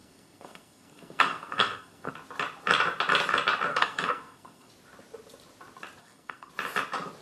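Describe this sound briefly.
Hard pieces of a bone-shaped dog puzzle toy clattering and knocking against the board and floor as a small dog noses and lifts them, in three spells of rapid clicks with quiet between.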